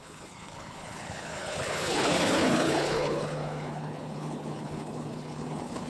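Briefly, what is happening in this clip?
Moki 250 five-cylinder radial engine of a large-scale RC Lavochkin La-7 warbird running at speed in flight.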